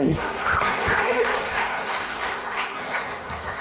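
Audience applauding in a lecture hall after a short loud voice at the start. The clapping fades out toward the end.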